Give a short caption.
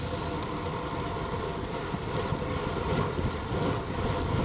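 Steady rush of wind and road noise from a road bike riding at about 40 km/h, picked up by a bike-mounted action camera's microphone.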